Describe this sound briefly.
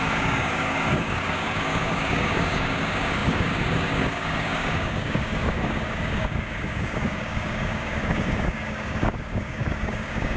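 Combine harvester diesel engine running steadily under load while towing a bogged-down combine through paddy mud.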